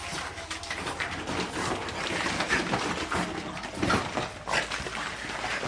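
Two French bulldog puppies playing rough in an inflatable plastic kiddie pool full of plastic play balls: a busy run of knocks and crackles as the balls clatter and the plastic pool rustles under their feet, mixed with the puppies' own noises.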